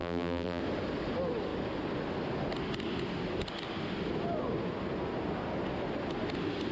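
Steady rush of water pouring down a waterfall cascade, loud and unbroken, with faint voices of people behind it.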